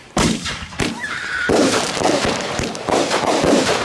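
Aerial fireworks going off: two sharp bangs in the first second, a short whistle, then a dense run of rapid popping bursts.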